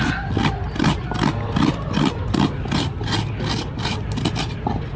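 Fresh coconut meat being shredded out of a half shell with a hand-held metal coconut scraper: rasping scrape strokes in an even rhythm of about two to three a second.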